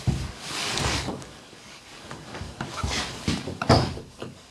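Wooden interior door being handled and opened: clicks of the latch and a few knocks, with some rustling between them; the sharpest knock comes near the end.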